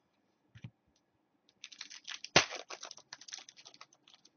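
Foil wrapper of a trading-card pack being torn open and crinkled by hand: a dense run of crackles for a couple of seconds with one sharp snap in the middle, after a single low thump near the start.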